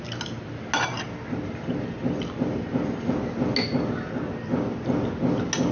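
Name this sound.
spoon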